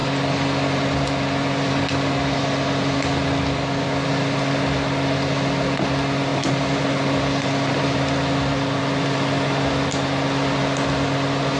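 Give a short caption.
A steady mechanical hum from a shop fan or similar machine, with faint scattered clicks of small parts being handled.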